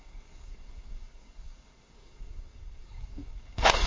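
A 2-iron striking a golf ball off the tee: one sharp crack near the end, after a few seconds of faint low background rumble.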